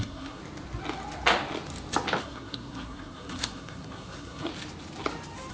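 Chewing of crisp raw red cabbage and onion salad, with several short sharp crunches, then a metal fork clinking and scraping against a ceramic bowl near the end.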